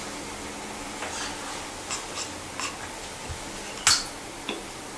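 A rubber balloon being blown up by mouth: faint breaths into it with small squeaks and clicks of the rubber at the lips, and a brief louder hiss about four seconds in.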